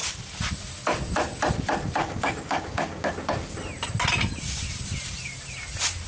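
Knife chopping on a wooden chopping block: about ten quick strikes at roughly four a second, then a brief clatter.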